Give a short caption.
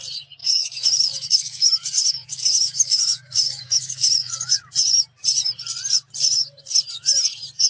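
Nestlings begging for food.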